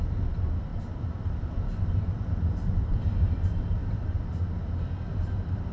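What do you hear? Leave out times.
A car driving at low speed, heard from inside the cabin: a steady low rumble of engine and tyre noise.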